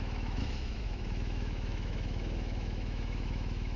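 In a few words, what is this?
motorcycle engine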